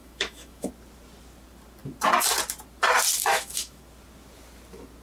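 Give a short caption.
Metal kitchen tongs clicking on a baking tray and scraping over the baking paper as baked sweet potato slices are lifted off: a few light clicks.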